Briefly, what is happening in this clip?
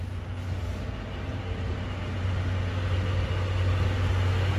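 Diesel locomotive engine running with a deep steady drone as it moves a train of passenger coaches past, with the rolling noise of the wheels on the rails.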